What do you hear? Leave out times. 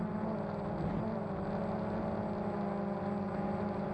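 Motors and propellers of a Phantom quadcopter in flight, heard from its own onboard camera: a steady whirring drone of several close tones.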